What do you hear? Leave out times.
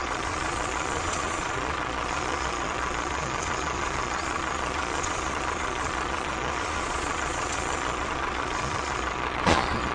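Steady, unvarying engine drone of a miniature DIY tractor running as it tows a cultivator.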